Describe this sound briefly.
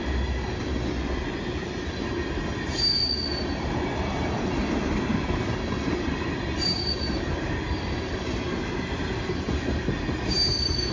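Freight train cars rolling past: a steady rumble of wheels on rail.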